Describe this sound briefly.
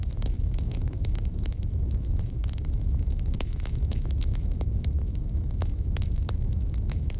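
Wood fire burning in a fireplace, crackling continuously with many irregular small snaps and pops over a steady low rumble.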